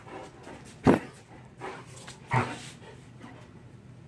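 Dog barking during play: two short, loud barks about a second and a half apart, the first the loudest, with a softer bark between them.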